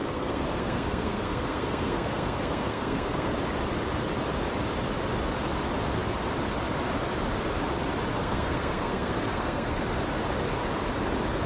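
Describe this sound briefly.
Steady rushing of a rocky mountain stream.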